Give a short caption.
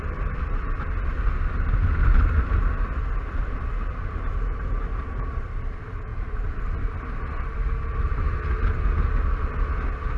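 Wind rumbling on the microphone of a Honda Silverwing 600 maxi-scooter riding at road speed, with the scooter's parallel-twin engine note running underneath.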